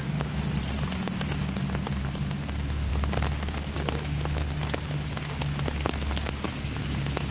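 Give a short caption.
Light rain (drizzle) falling, with many separate drops ticking close by and a low steady hum underneath.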